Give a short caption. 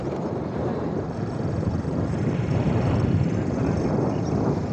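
Steady rushing noise of riding in a moving vehicle, with engine, road and wind noise blended together.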